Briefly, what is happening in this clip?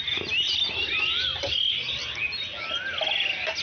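Many small birds chirping and twittering continuously, a dense chorus of short overlapping calls.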